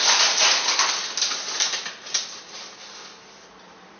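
A measuring cup scooping dry granola out of its bag: a dense rustling crackle of clusters and crinkling bag that dies away after about two and a half seconds.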